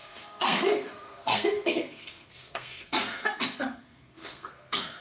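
A woman coughing again and again in short fits, the first the loudest, as fumes rise from chili frying in the wok; she puts it down to being sensitive to chili.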